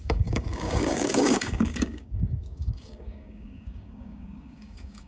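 Small toy car rolling and rattling down a plastic slide for about two seconds, then it goes quiet apart from a few faint clicks.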